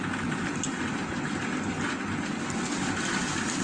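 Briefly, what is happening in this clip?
Eating by hand: chewing and a few faint clicks of mouth and fingers working roast chicken and rice, over a steady background hiss.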